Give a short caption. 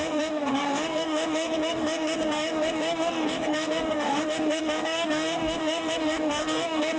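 Straight-piped four-cylinder motorcycle engine held high and worked rapidly on the throttle in a rhythmic 'call', the pitch warbling up and down, with cracks from the exhaust.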